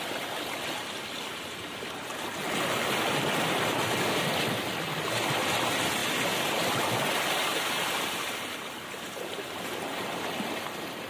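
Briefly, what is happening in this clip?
Wind and road noise from a moving car.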